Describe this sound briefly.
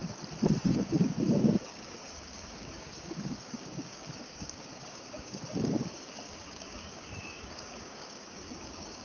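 Steady rushing of flowing water.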